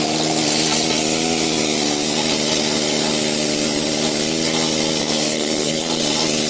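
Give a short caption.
An electric power tool running at a steady speed.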